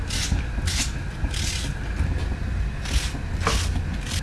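Dry, papery onion skin crackling and rustling as it is peeled off by hand, in about six short scratchy bursts, over a steady low hum.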